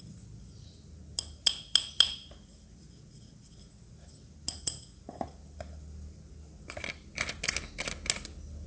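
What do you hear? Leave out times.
A glass water bottle with a metal screw cap being handled and slid out of its cardboard box: scattered clinks and knocks of glass and metal, some in quick clusters, with rubbing and scraping of cardboard.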